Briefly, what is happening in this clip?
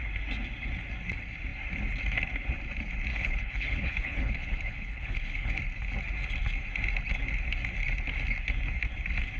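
Dog sled runners hissing steadily over packed snow as the team pulls the sled, under a low rumble, with scattered small ticks and crunches.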